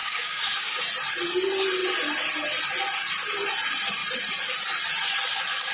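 Water spinach sizzling steadily in a hot wok, with a single light clink about four and a half seconds in.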